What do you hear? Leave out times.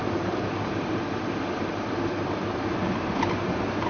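Steady engine and road noise of a moving vehicle, with a constant low hum and no change in speed.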